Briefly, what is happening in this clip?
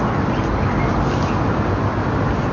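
Outdoor garden ambience: a steady low background rush with faint bird calls and a few light ticks.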